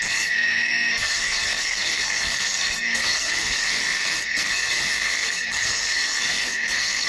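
Bench grinder's abrasive wheel grinding a steel axe-head blank: a steady high-pitched grinding hiss with brief dips about every second and a half.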